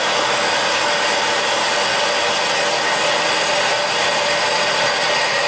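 Mini CNC wood lathe running steadily, spinning a wooden blank while a fine drill bit bores into its end to make the hole of a bead. The machine's sound is a steady whir with several held tones.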